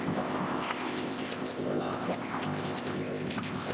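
Wind buffeting the microphone of a kayak-mounted camera over a choppy sea, with waves sloshing and splashing around the kayak; a steady, rough noise.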